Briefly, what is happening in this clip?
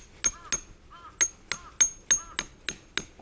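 Hammer driving steel tent pegs.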